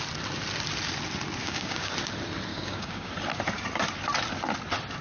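A bundle of dry leaves burning with a steady hissing crackle as a fire is kindled in a brick ground stove. About three seconds in come a handful of sharp snaps and knocks as sticks are pushed into the fire.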